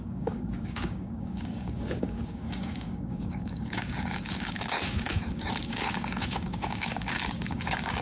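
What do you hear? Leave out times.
Cardboard trading cards being handled and sorted by hand.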